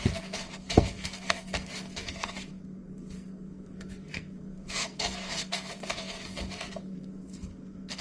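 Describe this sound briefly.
Breadcrumbs rustling and scraping against a plastic bowl as dough rolls are turned and coated in them by hand, with a few short thumps as rolls are set down or the bowl is knocked. A steady low hum runs underneath.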